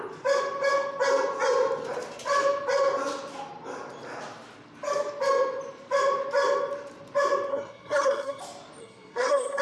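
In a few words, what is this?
dog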